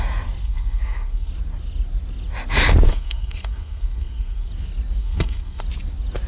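Soft footsteps and movement in a quiet room, with a short, loud rush of noise ending in a low thud about two and a half seconds in, then a few faint isolated knocks.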